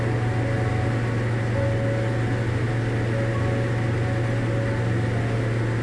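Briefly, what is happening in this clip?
Diamond DA40 light aircraft's engine and propeller running steadily in level cruise, heard inside the cabin as a constant low hum.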